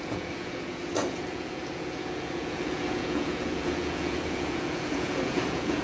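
Two sharp metallic clicks from a Mitsubishi L300 pickup's rear tailgate latch being worked by hand, the second about half a second in, over a steady mechanical drone.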